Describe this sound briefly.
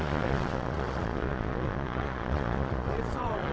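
Wind rushing and buffeting over the camera's microphone as a tandem paraglider flies, loud and gusty.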